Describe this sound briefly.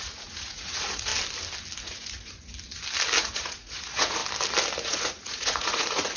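Clear plastic bag around a packaged shirt crinkling as it is handled.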